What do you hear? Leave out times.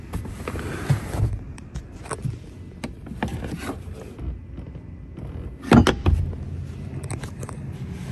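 Clunks and clicks of a pickup's rear-seat fittings being handled inside the cab, over a low steady hum.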